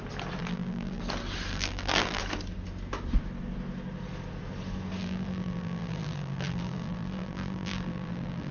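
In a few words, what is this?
bag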